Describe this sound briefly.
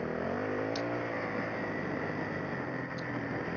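Off-road dirt bike engine running over rough trail, its revs rising and falling with the throttle, with a few sharp knocks and clicks from the bike over the ground.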